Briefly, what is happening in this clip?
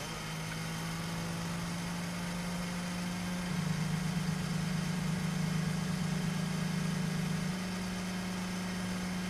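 Mercedes W12 Formula 1 car's 1.6-litre turbocharged V6 hybrid engine idling at low, steady revs.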